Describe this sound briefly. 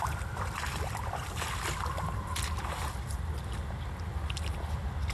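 Rubber boots squelching and splashing through a muddy puddle, in irregular steps with sloshing water, busier in the first part and thinning out later.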